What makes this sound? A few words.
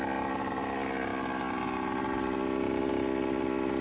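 RC truck engine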